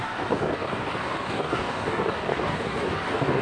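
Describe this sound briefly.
Wind buffeting a phone's microphone held at a moving car's window, mixed with road noise.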